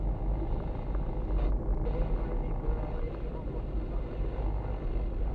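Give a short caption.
Car engine and road noise heard from inside the cabin while driving, a steady low rumble whose engine note rises and falls several times as the car speeds up and slows.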